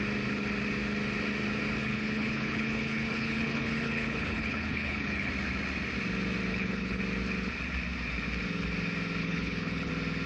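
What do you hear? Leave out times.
Yamaha R1 motorcycle's inline-four engine running under way, its note stepping and sliding in pitch as the revs rise and fall.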